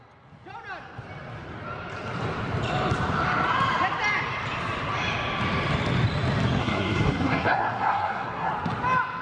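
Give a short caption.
A basketball bouncing on a hardwood gym floor during youth game play, with children's and spectators' voices echoing in the hall.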